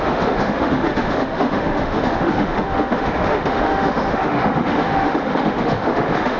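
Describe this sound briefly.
Tobu 30000 series electric train running, heard on board.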